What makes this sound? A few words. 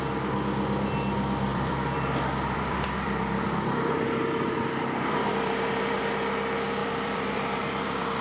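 car engine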